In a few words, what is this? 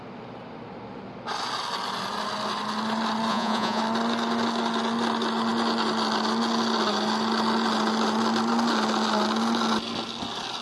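coffee grinder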